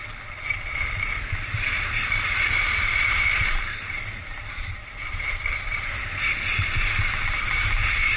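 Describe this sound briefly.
Skis scraping and hissing over groomed snow, with wind rumbling on the action camera's microphone.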